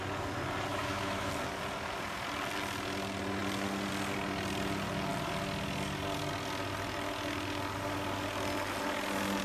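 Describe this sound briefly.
MD 500-type light helicopter hovering, its rotor and turbine running with a steady hum.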